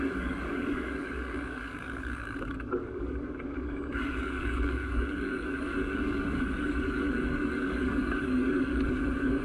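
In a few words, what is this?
vehicle engine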